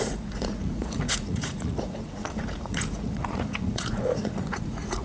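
Close-miked eating of instant noodles: a short slurp as the noodles are drawn in at the start, then wet chewing with scattered sharp mouth clicks.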